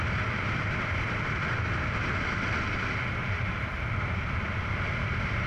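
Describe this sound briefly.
Steady rush of airflow buffeting the camera microphone in paraglider flight, with a low rumble underneath.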